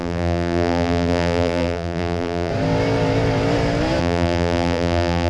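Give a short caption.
Open wheel modified dirt race car's engine heard from inside the cockpit at racing speed, its pitch wavering and rising and falling as the driver gets off and back on the throttle.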